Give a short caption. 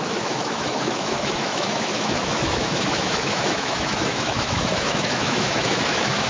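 Small stream rushing and splashing over a little cascade of rocks, heard close up as a steady rushing.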